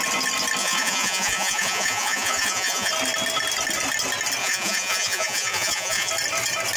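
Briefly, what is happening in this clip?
Cacerolazo: a large crowd banging pots and pans in a rapid, continuous metallic clatter, with long drawn-out shouts from the crowd over it.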